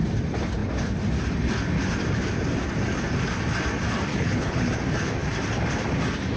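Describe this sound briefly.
Train running at speed, heard from inside a coach at an open window or door: a loud, steady rumble of wheels on rails with rapid clicking over the rail joints.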